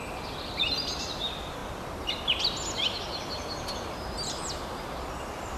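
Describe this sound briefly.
A mountain creek rushing steadily over rocks, with small birds chirping and singing over it in short repeated phrases.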